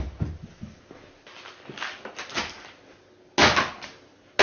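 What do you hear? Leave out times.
Camping cookware and gear being put down and tossed onto a cushioned sofa one piece at a time: a series of separate knocks and soft thumps.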